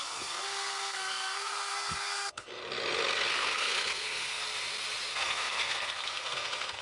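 Power tools cleaning the surface of a cast bronze ingot. First an electric drill spins an abrasive wheel against the ingot with a steady motor whine. After a break about two and a half seconds in, a drum sander grinds the ingot, loudest just after it starts.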